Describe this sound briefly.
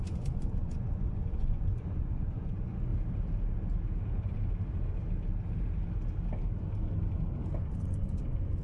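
Steady road and engine rumble inside a moving car's cabin, with scattered faint ticks and rattles.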